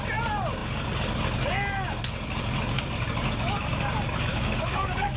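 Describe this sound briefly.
An off-road race truck's engine running in a garage.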